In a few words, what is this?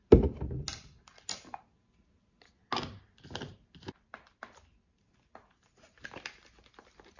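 blender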